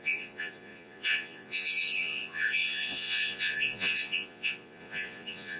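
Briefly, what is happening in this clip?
Small birds chirping and trilling in quick, overlapping calls, played through a television's speakers from a bird-feeder video.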